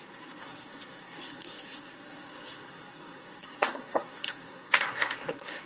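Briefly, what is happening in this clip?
Handling noise of a shotgun microphone on a DSLR body: plastic clicks and knocks as the shoe mount and cable are handled and the camera is turned.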